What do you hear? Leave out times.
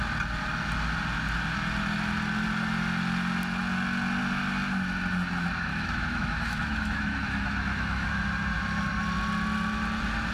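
SK Lite Modified race car's engine at racing speed, heard from inside the cockpit.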